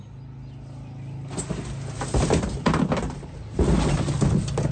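Cardboard box scraping and rustling, with several sharp knocks, as a push lawnmower is lifted out of it. The noise starts about one and a half seconds in, over a steady low hum.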